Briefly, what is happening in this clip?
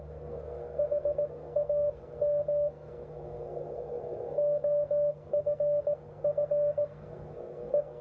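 Morse code (CW) signal received on the 17-metre amateur band and played through a Xiegu X6100 transceiver's speaker: a steady mid-pitched tone keyed into dots and dashes over band hiss, with a faint low hum underneath.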